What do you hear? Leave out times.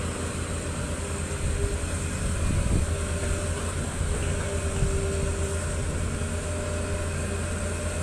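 Hitachi ZX200 excavator's diesel engine running steadily as the machine swings and works its boom.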